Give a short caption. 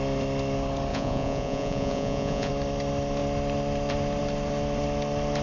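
Kawasaki ZX-6R inline-four sport bike engine running under way, its pitch climbing slowly, with wind noise underneath.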